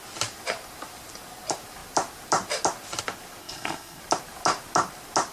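A small dotting tool tapping drawing gum (masking fluid) onto paper card, about a dozen sharp, irregular clicks as the snowflake dots are set down one by one.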